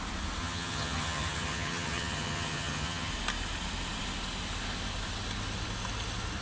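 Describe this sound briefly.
Steady low drone and road noise inside a Mercedes-Benz truck cab as the truck drives.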